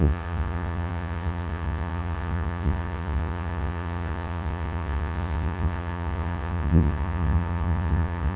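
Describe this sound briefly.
A steady mechanical hum over a low rumble, with a few faint knocks.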